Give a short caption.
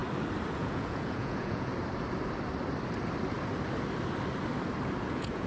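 Small mountain stream tumbling over rocks in little cascades: a steady rush of running water.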